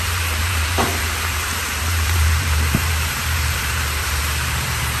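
Corned beef sizzling on a hot Blackstone flat-top griddle, a steady frying hiss as the meat browns on its first side, over a low steady hum.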